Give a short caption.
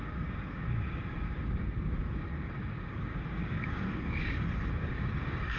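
Wind rushing over an action camera's microphone in paraglider flight: a steady rumble.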